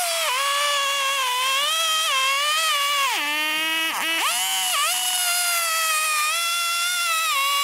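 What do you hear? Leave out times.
Chainsaw in an Alaskan-type mill ripping a maple log. Its engine pitch rises and falls continually as it works under load, with several brief sharp dips.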